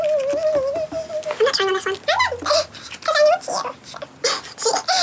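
A child humming wordlessly in a high, wavering voice: one long held note of about two seconds, then several shorter phrases that slide up and down.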